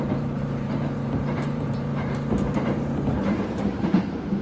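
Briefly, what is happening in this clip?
Train running, heard from inside the carriage: a steady rumble with wheels clicking over rail joints.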